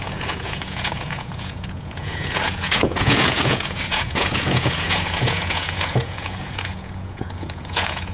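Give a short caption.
Small zip-lock plastic bags of diamond-painting drills and a large clear plastic bag crinkling and rustling as they are handled. The rustles are irregular.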